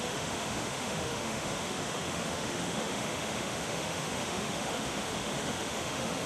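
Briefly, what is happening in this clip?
Waterfall: falling water making a steady, even rushing noise that does not change in level.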